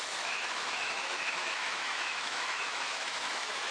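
A steady rushing hiss.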